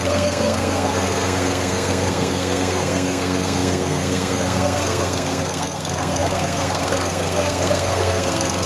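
A walk-behind lawnmower's small petrol engine running steadily at a constant speed. The carbon has been scraped off its piston top and its spark plug cleaned to cure hard starting.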